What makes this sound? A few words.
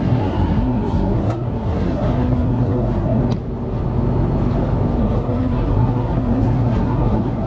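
vehicle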